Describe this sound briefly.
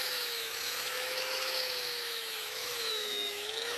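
Electric angle grinder with a sanding disc sanding a hardwood axe handle. The motor's whine keeps dipping and recovering as the disc is pressed into the wood, over a steady hiss of abrasion.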